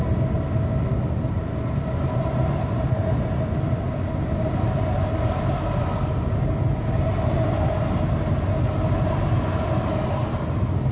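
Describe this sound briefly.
Steady engine drone and road noise inside the cab of a moving vehicle, with a few brief swells of hiss.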